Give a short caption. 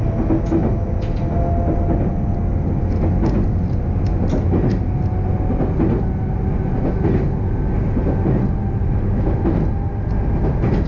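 Interior running noise of an E531-series electric train in a motor car: a steady rumble of wheels on rail with irregular clicks and knocks from rail joints. Over it sit faint whining tones that drift slowly in pitch as the speed changes.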